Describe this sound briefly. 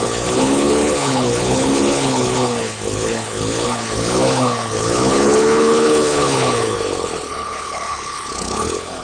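Bajaj Discover 100's single-cylinder four-stroke engine running on its first start after four to five years laid up, revved repeatedly by hand: quick blips.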